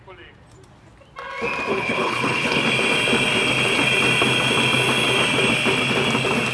Altstadt-Nord, Köln, Deutschland - Demonstration of brown coal miners
500 workers from the brown coal industry demonstrate for their workplace which they fear are in danger since the government is pushing for a reduction of CO2 emissions. A representative of the union is speaking.
Köln, Germany, 21 May, 13:30